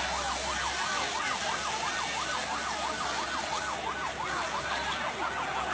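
Emergency vehicle siren in a fast yelp, rising and falling about three times a second, over the steady noise of a large crowd.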